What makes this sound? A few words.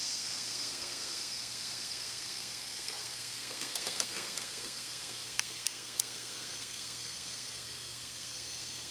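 insects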